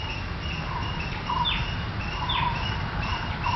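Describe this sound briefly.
Wild birds calling.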